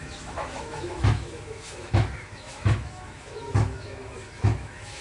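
A steady run of dull thumps, six of them, a little faster than one a second, evenly spaced and each dying away quickly.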